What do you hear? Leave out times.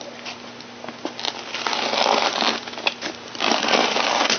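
Cardboard shipping box being handled and opened: packing tape and cardboard crinkling and tearing in several separate bursts. A faint steady low hum sits underneath.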